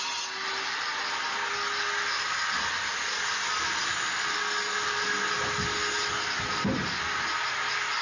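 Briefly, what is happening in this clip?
Handheld electric power tool running steadily and working against a wooden board.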